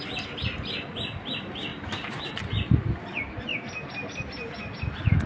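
A bird chirping in a rapid run of short, downward-sliding notes, about three a second, with a brief change of pattern partway through. A few low knocks come near the end.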